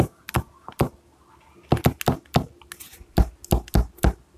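A stylus tapping and clicking on a tablet's glass screen during handwriting: about a dozen sharp, irregular taps, some in quick clusters.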